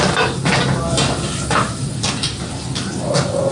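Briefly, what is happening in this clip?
Wooden spatula stirring crab pieces in a stainless-steel frying pan: irregular knocks and scrapes of wood and shell against the metal, over a faint low hum.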